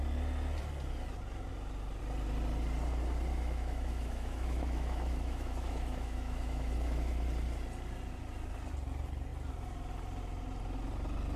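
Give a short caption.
Honda motorcycle engine running while riding, its pitch and loudness rising and falling with the throttle over a heavy low rumble.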